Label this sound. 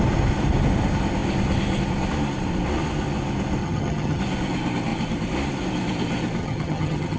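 motorcycle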